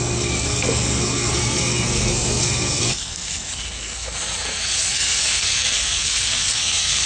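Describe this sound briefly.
Hot dogs and burger patties sizzling on the hot plate of a George Foreman electric grill.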